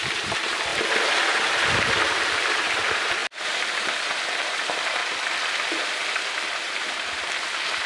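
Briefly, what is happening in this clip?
Hot oil sizzling hard as a whole marinated country chicken goes into an iron kadai and deep-fries.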